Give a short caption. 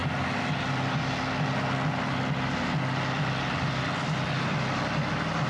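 Car engine held at high, steady revs during a burnout, the rear tyres spinning against the pavement and smoking.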